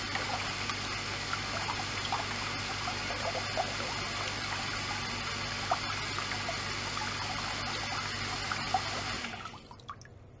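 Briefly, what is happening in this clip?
Water pumped by an Iwaki magnet-drive pump through a hose into a plastic tub, splashing and churning, over the pump motor's low hum.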